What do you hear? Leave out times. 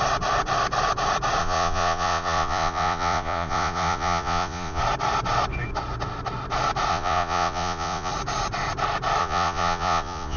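P-SB7 spirit box radio sweeping the FM/AM bands.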